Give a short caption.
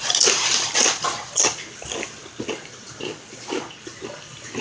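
Close-up chewing and mouth smacking of someone eating a banana: a steady run of small wet clicks, with a few louder sharp clicks scattered through.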